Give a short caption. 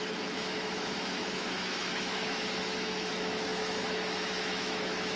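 Sukhoi Superjet 100 jet airliner running at idle on the apron: a loud, steady jet rush with a steady whine and a lower hum under it.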